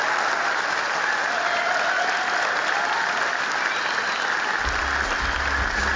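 A large theatre audience applauding steadily with dense clapping. A low bass sound joins about four and a half seconds in.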